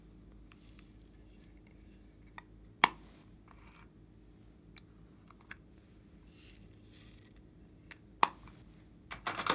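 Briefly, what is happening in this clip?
Small plastic containers of slime add-ins being handled.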